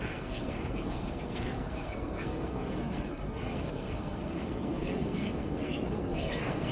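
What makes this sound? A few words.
birds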